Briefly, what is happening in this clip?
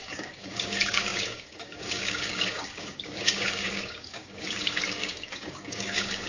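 Simpson Esprit 550 top-load washer agitating a full load of clothes in water.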